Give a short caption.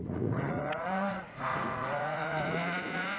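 Rally car engines held at high revs as cars run a dirt stage.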